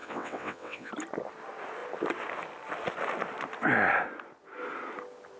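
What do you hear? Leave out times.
A hiker's heavy breathing with crunching, crackling steps in snow.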